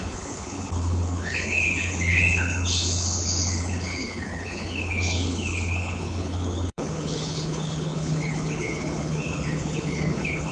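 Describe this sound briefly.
Woodland birds singing, many short chirping and warbling phrases overlapping, over a steady low hum.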